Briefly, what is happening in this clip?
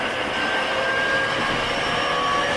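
Inside a JR 205 series 5000-subseries electric train running.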